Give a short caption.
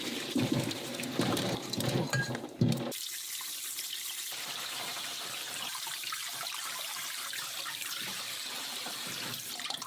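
Kitchen tap running into a stainless steel sink as oxtail pieces are rinsed in a metal colander.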